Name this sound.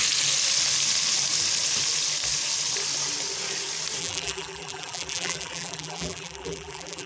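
frying food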